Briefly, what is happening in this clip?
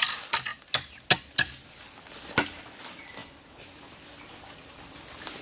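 A saw cutting wood in two bursts of quick back-and-forth strokes, over a steady high insect drone.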